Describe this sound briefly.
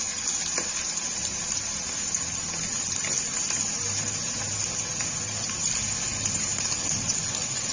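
Cornflour-battered bhetki fish pieces deep-frying in hot oil in a wok: a steady high sizzle with scattered sharp crackles and pops as the pieces bubble.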